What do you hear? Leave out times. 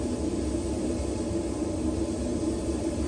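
Steady low rumble and hum of a vehicle running, unchanging throughout with no clear rhythm or sudden sounds.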